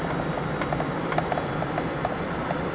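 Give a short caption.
Steady jet airliner cabin noise on approach: engine and airflow noise with a low, even drone and a few faint ticks.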